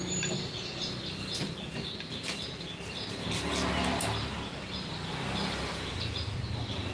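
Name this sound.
background noise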